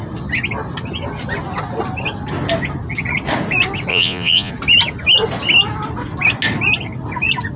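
Young turkey poults peeping: many short, high chirps that rise and hook at the end, coming several a second, with one sharp click near the end.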